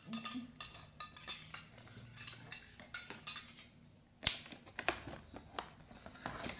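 Plastic blister packaging crackling and clicking as miniature stainless-steel toy kitchen utensils are worked free of the card, with light metal clinks; one loud sharp click about four and a half seconds in.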